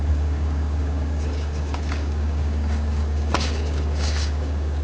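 Oracle cards being handled: faint taps and rustles of cardstock as a card is moved off the top of the deck, with a sharper click about three and a half seconds in and a short swish just after. A steady low hum runs underneath.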